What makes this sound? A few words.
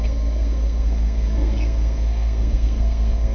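bird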